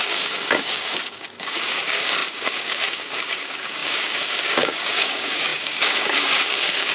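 Thin black packing paper rustling and crinkling as hands pull it out of a box, with a sharp click under a second in.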